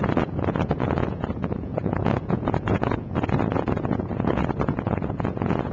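Wind buffeting hard on the camcorder microphone at road speed on a moving motorcycle, in irregular gusts, with motorcycle engine and road noise underneath.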